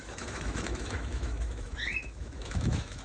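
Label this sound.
dog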